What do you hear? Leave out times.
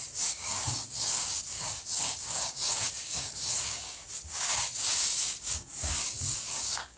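Small paint roller rolled back and forth over rough-sawn wooden boards, a rasping rub with each stroke.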